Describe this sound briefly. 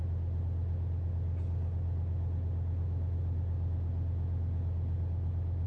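Boat engine running steadily with a deep, even drone that does not change.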